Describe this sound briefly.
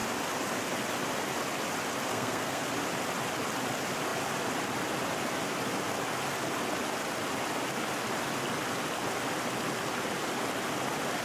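Small mountain stream cascading over rocks in a series of little waterfalls: a steady, loud rush of falling water.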